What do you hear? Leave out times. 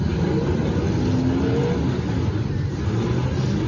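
Many demolition derby cars' engines running and revving hard at once, the pitches rising and falling over one another as the cars ram each other.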